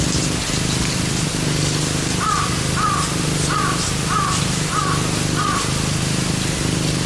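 Domestic cat purring steadily in slow cycles. Partway through, a run of six short, evenly spaced calls sounds over the purr.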